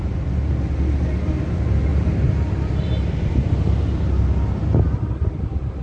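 Outdoor city street ambience: a steady rumble of passing road traffic, with a short knock about four and a half seconds in.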